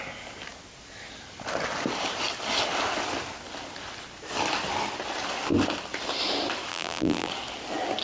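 Rustling handling noise around a guitar lying in its cardboard box with plastic packing, with two sharp knocks in the second half.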